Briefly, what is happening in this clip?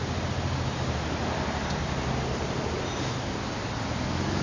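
Steady city street noise.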